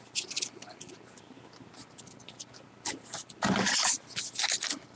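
Trading cards and card packs being handled: light clicks and taps, then a louder rustling crinkle about three and a half seconds in as a wrapped pack is pulled from the cardboard box.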